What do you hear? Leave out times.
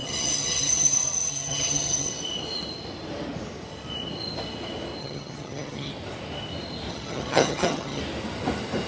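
Nambu Line commuter electric train pulling into the platform.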